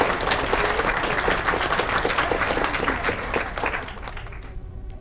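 Audience applauding, the clapping fading out about four seconds in.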